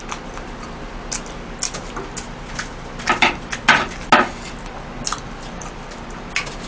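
A spoon clinks and scrapes against a metal baking tray as leftover cheese spaghetti is scooped up, giving a few sharp clicks between about three and four seconds in. Soft scattered clicks of chewing and eating fall between them.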